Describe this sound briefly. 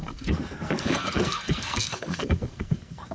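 Small waves knocking and splashing irregularly against the hull of a drifting jet ski, with wind gusting on the microphone.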